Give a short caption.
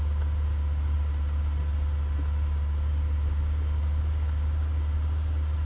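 Isuzu FVR truck's diesel engine droning steadily under way, heard from inside the cab: an even low rumble with faint steady tones above it that stays unchanged throughout.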